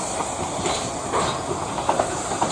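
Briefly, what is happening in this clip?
Narrow-gauge passenger coaches rolling past over a low bridge, their wheels clattering in an irregular run of clicks and knocks over the rail joints.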